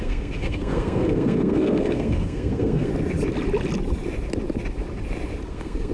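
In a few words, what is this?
ocean waves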